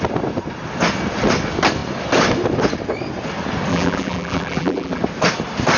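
Passenger railway coaches rolling past, their wheels clicking irregularly over joints in the track above a steady rumble.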